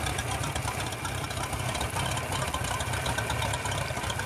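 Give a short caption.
A 4.3 L MerCruiser V6 inboard running steadily out of the water on a flushing hose, with water spraying off the spinning propeller of its Alpha One outdrive.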